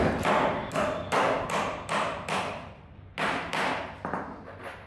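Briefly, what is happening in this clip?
Hammer nailing timber battens of a wooden shuttering (formwork) frame.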